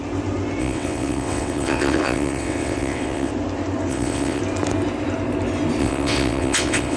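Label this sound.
pot and lid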